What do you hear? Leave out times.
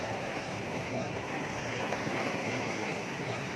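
Small sea waves washing against a rocky shore.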